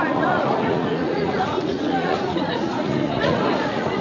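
Indistinct chatter of several people talking at once, overlapping with no clear words.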